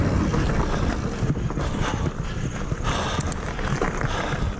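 Wind buffeting the camera's microphone over the rumble and rattle of a mountain bike riding a rough dirt trail, with a few sharp knocks from the bike over bumps in the middle.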